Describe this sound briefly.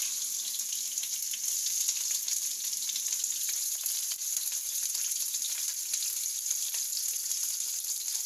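Sliced onions and peppers frying in oil in a nonstick pan: a steady sizzling hiss.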